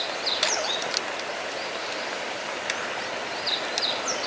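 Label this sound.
bird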